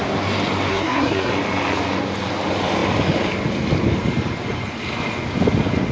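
Helicopter flying low overhead: steady rotor and engine noise, with the beat of the rotor blades coming through more strongly from about halfway on.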